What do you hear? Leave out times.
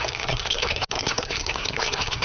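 Steady trickling, flowing water, like a small stream, with a faint wavering tone underneath.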